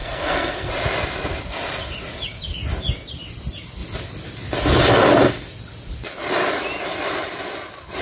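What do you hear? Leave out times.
A chain of standing matchsticks catching fire one after another, with a faint running crackle and hiss.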